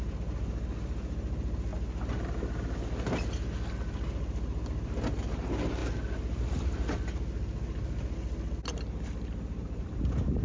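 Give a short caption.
A sailboat's inboard engine running steadily under way, a low droning hum with water and wind noise over it and a few light knocks.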